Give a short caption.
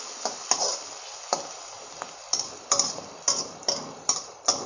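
Sliced onions sizzling in oil in a metal kadhai (wok), stirred with a flat metal spatula that scrapes and knocks against the pan many times at an uneven pace. The onions are being fried until they brown.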